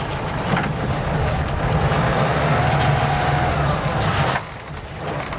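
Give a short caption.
Sailboat's inboard diesel engine running under way, with wind noise on the microphone.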